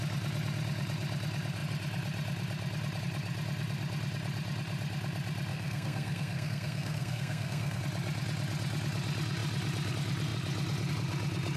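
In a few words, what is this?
motorcycle engine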